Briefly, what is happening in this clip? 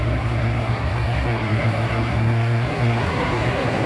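Matsuura Railway MR-600 series diesel railcar's engine running with a steady low drone.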